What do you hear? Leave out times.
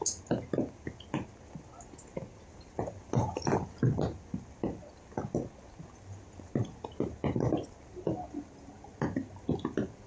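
Raindrops dripping from wet leaves in irregular taps and plops, sometimes singly and sometimes several in quick clusters, over a faint hiss of rainfall.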